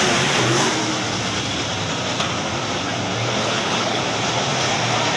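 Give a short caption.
A field of UMP dirt modified race cars running at speed on a dirt oval, engines loud and blended together.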